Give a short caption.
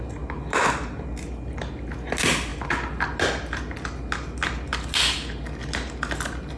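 Belgian Malinois gnawing on a beef rib bone: a steady, irregular run of crunches and clicks from the teeth on the bone, with a handful of louder cracks scattered through.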